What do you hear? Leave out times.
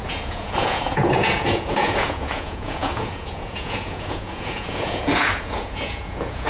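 A handful of separate sharp knocks and clinks of hard pieces against a steel oil barrel and the firebrick laid inside it.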